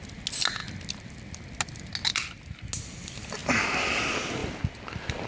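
Wood campfire crackling, with a few sharp pops about one second and two seconds in, then a brief crunching rustle about three and a half seconds in.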